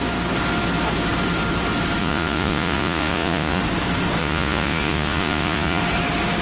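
Fire apparatus engine and pump running hard and steadily: a constant loud drone with a steady low hum.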